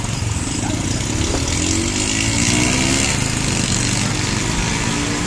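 Street traffic: a motor vehicle engine running past, with a pitched engine note rising and falling, over a steady low rumble.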